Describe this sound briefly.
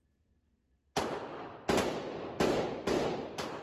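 Gunshots at an indoor shooting range.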